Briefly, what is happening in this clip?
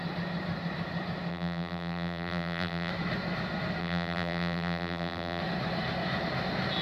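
Diesel locomotive horns sound in long blasts, the third one the loudest.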